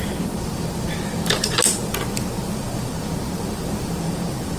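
A few light plastic clicks just under two seconds in as an eyeshadow palette is opened and handled, over a steady low room hum.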